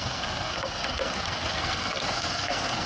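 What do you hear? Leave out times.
A few light knocks, as cherries drop from a wire-cage roller picker into a perforated plastic crate, over a steady background noise.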